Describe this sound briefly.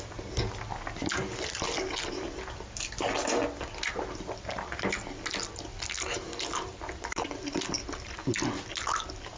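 Close-miked eating sounds: wet chewing of rice and mutton curry, with fingers squishing and mixing rice in gravy on a steel plate, and many short smacks and clicks.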